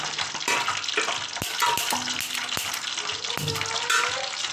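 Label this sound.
frying garlic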